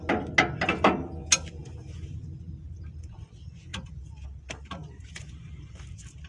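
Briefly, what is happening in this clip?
Scattered sharp metal clicks and clanks of tractor hydraulic hose quick-couplers being handled and fitted at the rear valve block.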